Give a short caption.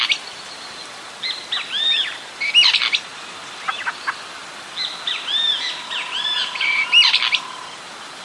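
Morning chorus of several Atlantic Forest bird species calling and singing together, among them great kiskadee, highland elaenia, white-shouldered fire-eye and southern beardless-tyrannulet.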